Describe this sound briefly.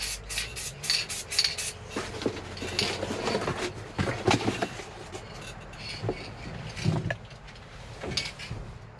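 Aerosol can of spray paint-and-primer being shaken.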